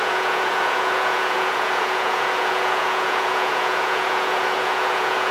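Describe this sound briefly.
A steady mechanical hum and hiss, like fan noise, with several faint steady high tones running through it and no change at all.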